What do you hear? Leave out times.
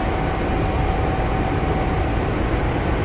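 Nankai 6200 series resistance-controlled electric train heard from inside the passenger cabin, running at steady speed.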